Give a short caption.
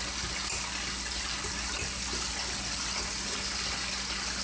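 Beef short ribs sizzling steadily in a frying pan, with a few light clinks of a spoon stirring beef base into water in a glass measuring cup.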